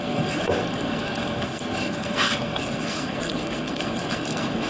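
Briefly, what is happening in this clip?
Knife filleting a whole olive flounder on a plastic cutting board: quiet slicing and scraping of the blade along the bones and fins, with occasional sharp taps of the knife on the board.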